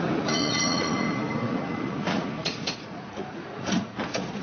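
San Francisco cable car rumbling and rattling along its track. About half a second in a high metallic ring sounds for about a second and a half, followed by several sharp clanks.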